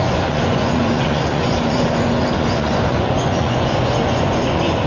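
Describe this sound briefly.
A large cargo ship passing close by.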